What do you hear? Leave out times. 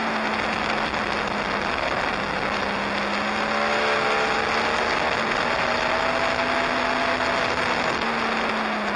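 2016 Yamaha R1's crossplane inline-four engine running at speed on a racetrack, under a heavy rush of wind on the microphone.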